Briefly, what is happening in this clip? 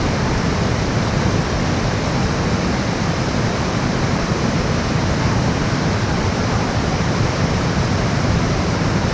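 Steady rush of water from a waterfall, loud and unchanging.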